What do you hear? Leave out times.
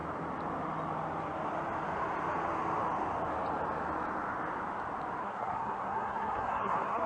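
Road traffic: cars passing on a nearby road.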